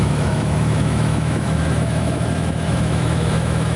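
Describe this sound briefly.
Motorcycle engine running while being ridden, heard from the rider's seat.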